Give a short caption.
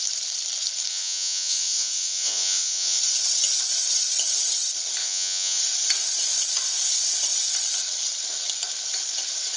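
Chopped shallots, tomato, curry leaves and coriander hitting hot oil in an aluminium pressure-cooker pan and sizzling as they fry.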